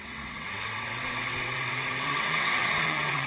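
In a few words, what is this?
jet boat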